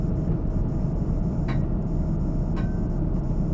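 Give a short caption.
Road and engine noise heard from inside a moving vehicle.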